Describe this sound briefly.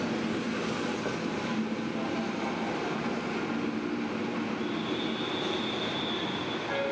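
Czech electric locomotive running past at close range on station tracks.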